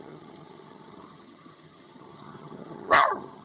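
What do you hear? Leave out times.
Curly-coated dog barking in short loud barks, about seven in all, singly and in quick pairs.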